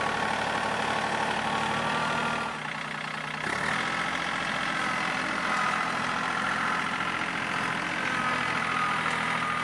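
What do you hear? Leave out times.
Diesel engine of a TYM T413 sub-compact tractor running steadily as its loader grapple is worked through the ground.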